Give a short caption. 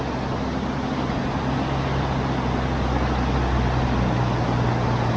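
A vehicle's motor humming steadily over a noisy rush, growing gradually louder.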